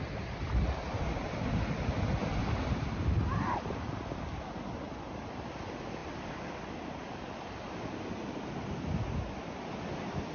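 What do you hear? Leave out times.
Sea waves breaking and washing up a pebble shore, with gusts of wind buffeting the microphone.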